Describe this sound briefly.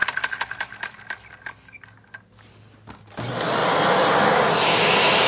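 A LEGO vacuum engine, driven by a vacuum cleaner's suction, run at full throttle.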